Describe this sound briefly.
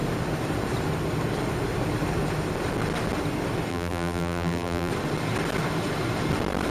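Inside the cabin of a Boeing 777-300ER on its takeoff roll: the GE90-115B engines at takeoff thrust with a steady runway rumble.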